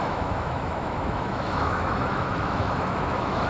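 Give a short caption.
Steady traffic noise from cars and vans passing on a multi-lane expressway.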